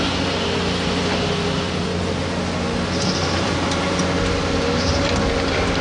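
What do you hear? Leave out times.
Doosan DX220A hydraulic excavator's diesel engine running steadily under digging load.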